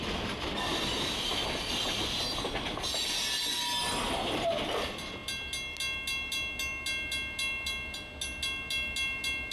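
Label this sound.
train horn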